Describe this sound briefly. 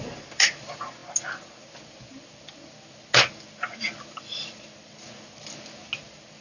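A few sharp clicks and taps with a short hiss, in a quiet small room.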